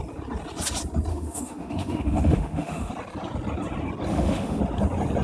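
Steady low rumble of engine and road noise heard inside a moving car's cabin, with a couple of brief hissing sounds about half a second in.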